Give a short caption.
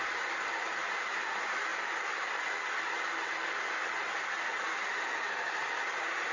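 Small electric motor of a mini pottery wheel running at a steady speed while wet clay turns under the hands, an even whirring hiss.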